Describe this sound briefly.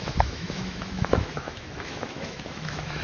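Footsteps and a few knocks on a hard studio floor.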